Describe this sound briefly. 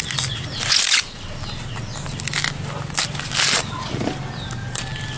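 Husks being torn and snapped off ears of green corn: irregular sharp rips and cracks.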